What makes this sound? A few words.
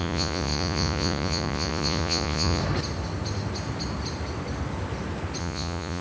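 cricket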